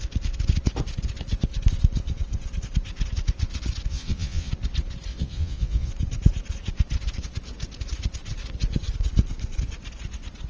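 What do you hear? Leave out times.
Hands rubbing and brushing against each other close to a sensitive microphone: a dense, dry rustling with soft thumps.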